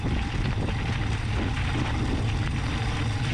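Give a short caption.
Mountain bike tyres crunching over gravel while wind buffets the GoPro's microphone, a steady low rumble with a dense crackle of small stones.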